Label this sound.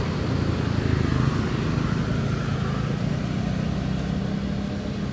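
vehicle engine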